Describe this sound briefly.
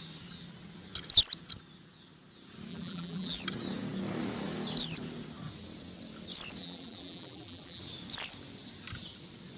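Female white-eye (pleci) calling.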